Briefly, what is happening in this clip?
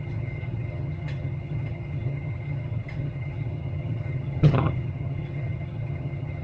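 A steady low electrical hum.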